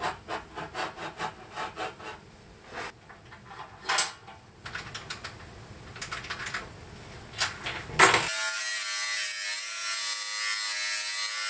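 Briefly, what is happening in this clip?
Angle grinder with a cutting disc slicing through the sheet steel of a jerry can: a loud, high grinding with a steady whine, which stops and starts again a few times.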